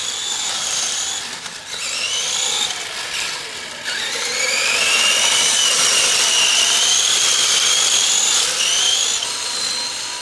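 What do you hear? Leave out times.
A 1/10-scale HPI drift RC car's electric motor and drivetrain whining, the pitch repeatedly rising and falling with the throttle, with tyre noise on tarmac.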